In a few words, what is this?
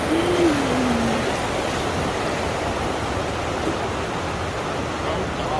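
stream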